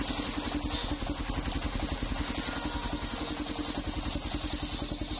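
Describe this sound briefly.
Belt-driven circular sawmill with its stationary engine running steadily.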